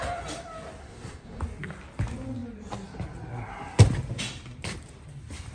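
Scattered knocks and thumps in a room, the loudest about four seconds in, with faint talking in the background.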